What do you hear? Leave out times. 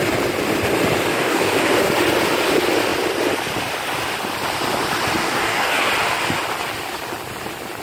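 Ocean surf: waves breaking and washing up a sandy beach in a steady rushing hiss that swells and eases as each wave comes in.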